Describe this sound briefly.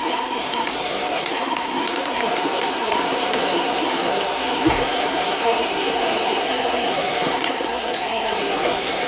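TIG welding arc on steel, a steady hiss and hum with faint crackling ticks, as filler is added to build up a weld bead.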